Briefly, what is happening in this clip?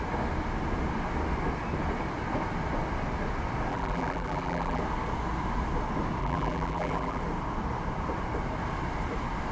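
Hankyu 9000 series electric train running steadily at speed, heard from inside the car: an even wheel-on-rail and running noise.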